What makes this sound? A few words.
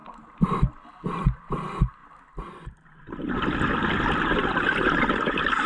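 diver bubbles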